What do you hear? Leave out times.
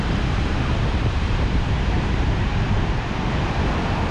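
Small Gulf surf breaking and washing up the sand at the water's edge, swelling now and then as a wave comes in, with wind buffeting the microphone.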